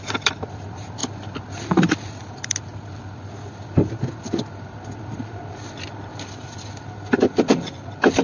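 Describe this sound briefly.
Hand tools clinking and scraping against a car turbocharger's metal fittings as it is worked loose: scattered single clicks.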